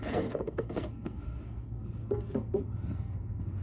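Curry powder shaken from a plastic jar onto raw goat meat in a stainless steel bowl: a soft rustling patter over the first second, then two light clicks a little past the middle.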